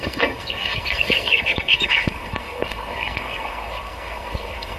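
Small birds chirping in quick short calls about a second into the sound, with a few sharp clicks, the loudest about half a second in.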